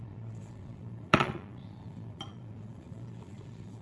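A single sharp clink of a hard utensil or dish about a second in, with a brief ring, then a fainter tick about a second later, over a steady low hum.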